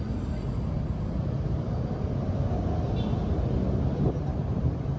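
Steady low rumble of street traffic and motorcycle engines, heard while riding along with the traffic.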